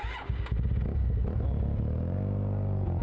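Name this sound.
scooter engine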